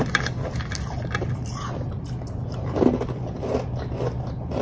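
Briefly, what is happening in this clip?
Close-miked crunching and chewing of refrozen powdery snow ice, a quick irregular run of crisp crunches throughout, over a steady low hum.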